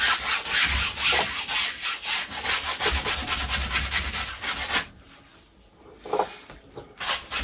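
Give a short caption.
A wide flat paintbrush scrubbing paint across a stretched canvas: long stretches of scratchy rubbing, broken by a few short pauses between strokes.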